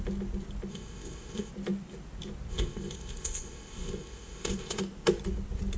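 Light, irregular clicks and taps of a screwdriver and small screws on a metal LCD chassis as the screws holding the backlight inverter board are backed out, with one sharper click near the end. A low steady hum runs underneath.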